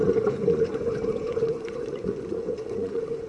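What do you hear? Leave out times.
Underwater sound of a scuba diver breathing through a regulator.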